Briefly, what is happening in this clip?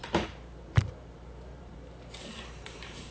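A series of sharp knocks and clicks.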